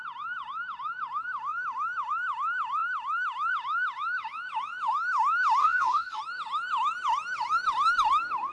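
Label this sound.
siren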